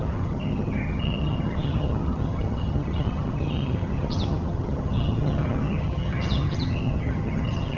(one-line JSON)
{"title": "Ln., Longxing 3rd St., Bali Dist., New Taipei City - Birds sound", "date": "2012-04-09 06:01:00", "description": "Birds singing, Traffic Sound\nBinaural recordings, Sony PCM D50 +Soundman OKM II", "latitude": "25.13", "longitude": "121.45", "altitude": "37", "timezone": "Asia/Taipei"}